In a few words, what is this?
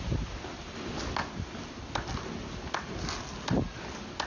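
hands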